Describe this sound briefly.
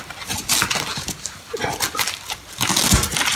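Velcro and padded fabric on a moon boot's liner being folded over and pressed closed.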